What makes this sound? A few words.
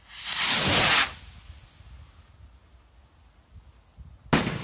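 firework rocket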